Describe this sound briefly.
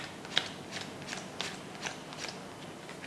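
Playing cards being dealt one at a time face up from a deck onto a cloth-covered table.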